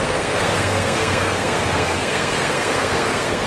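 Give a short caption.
Heavy rain pouring down in a windstorm, a loud, steady hiss of downpour.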